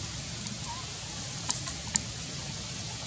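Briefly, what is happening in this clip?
Steady outdoor hiss with about six short, sharp clicks scattered through it.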